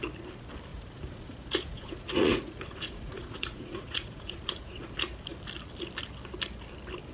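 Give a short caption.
Close-miked eating: a person biting kernels off a cob of boiled corn and chewing, with irregular wet mouth clicks and crunches.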